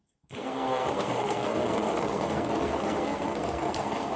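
Hand-held immersion blender switched on about half a second in, then running steadily as it blends milk, Oreo cookies and chocolate into a milkshake in a tall plastic cup.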